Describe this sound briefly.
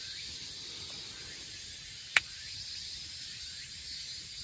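Outdoor forest ambience: a steady, high chorus of insects chirring throughout.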